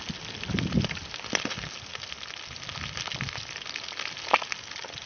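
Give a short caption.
Small whole fish shallow-frying in hot oil in a wok, a steady crackling sizzle with occasional sharper pops of spattering oil.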